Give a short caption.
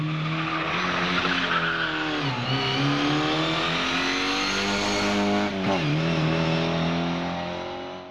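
Rally car engines at full throttle in three separate takes, the pitch climbing and dropping with gear changes and throttle lifts.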